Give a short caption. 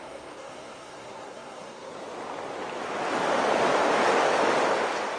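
Ocean surf: waves washing in and drawing back.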